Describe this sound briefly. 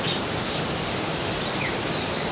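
Steady background drone of insects.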